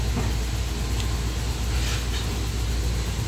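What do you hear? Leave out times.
Steady low mechanical hum of running machinery, unchanging throughout, with a few faint ticks.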